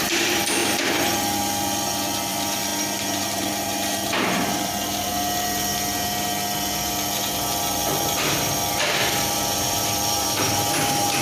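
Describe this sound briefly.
Electric bone saw (a stainless-steel band saw for meat, bone and frozen fish) running with a steady motor hum.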